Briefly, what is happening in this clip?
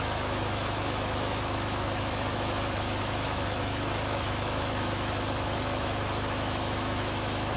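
Toro TimeMaster walk-behind mower's engine running steadily.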